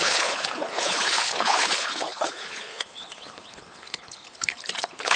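Water rushing and splashing for about three seconds, then lighter sloshing with short sharp splashes and knocks as the RC catamaran's hull is handled at the waterline.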